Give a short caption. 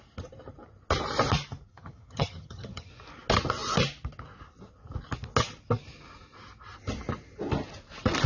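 Irregular knocks, clicks and short scuffling rustles in a small room: handling noise from a phone being set up and propped in place, with someone moving about close to it.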